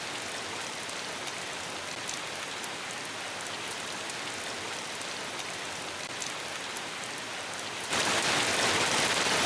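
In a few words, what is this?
rain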